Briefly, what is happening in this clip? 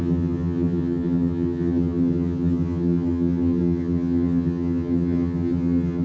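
Boeing 777-300ER's GE90-115B engines heard from the cabin, spooling up to takeoff thrust.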